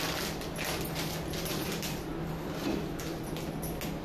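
Plastic spice packets crinkling and rustling as they are picked up and handled, with a few light clicks and taps, over a steady low hum.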